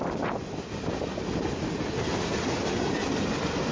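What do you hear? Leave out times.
Freight train of boxcars and centerbeam flatcars rolling past close by, its steel wheels clattering over the rail joints in a steady clickety-clack.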